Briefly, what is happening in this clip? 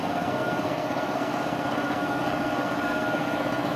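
MultiPro Expert twin-cylinder, belt-driven 1 HP air compressor running steadily as it pumps up its 100-litre tank, with an even pulsing hum.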